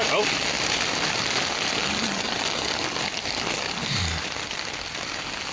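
Steady rain falling on a tent: a continuous hiss that eases slightly towards the end.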